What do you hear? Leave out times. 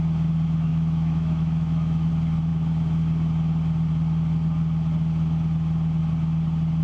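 Van's RV-8 light aircraft's piston engine and propeller droning steadily in flight, heard inside the cockpit as a loud, unchanging low hum.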